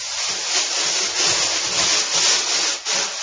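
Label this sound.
plastic bag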